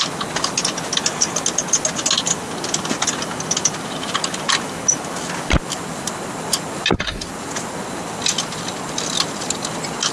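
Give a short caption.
Hand tools and small metal parts clicking and clinking while a tap wrench and an aluminum trim strip are handled against a steel frame, with two sharper metallic knocks.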